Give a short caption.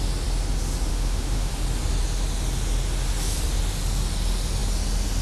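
DeVilbiss gravity-feed spray gun hissing steadily as compressed air atomises primer onto the car's panels.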